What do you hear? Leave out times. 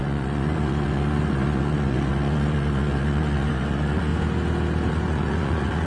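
Small motorcycle engine running steadily at an even road speed.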